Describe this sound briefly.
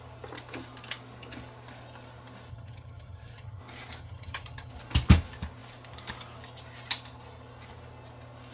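Irregular small clicks, taps and knocks of a Sony DCR-TRV530 camcorder's parts being handled and fitted together by hand during reassembly.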